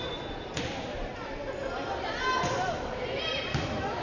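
Volleyball being struck, two sharp smacks about a second in and near the end, over faint chatter of players and spectators.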